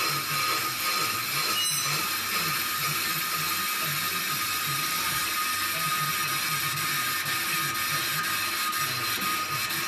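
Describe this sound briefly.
Pro-Cut on-car brake lathe running, turning the car's hub and brake disc while its cutting tool skims the disc face to true it and cure brake judder.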